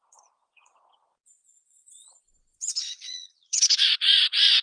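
Mountain chickadee giving its chick-a-dee call: a softer call about three seconds in, then a few thin high notes followed by three loud, harsh dee notes in quick succession near the end. Faint high chirps come before it.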